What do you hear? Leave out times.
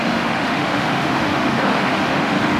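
Steady drone of a small tugboat's diesel engine under way, a low hum that stays even throughout, beneath a continuous broad hiss of rushing water or distant traffic.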